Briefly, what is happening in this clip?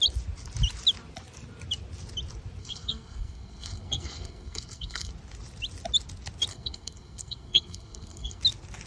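A young chicken chick peeping faintly.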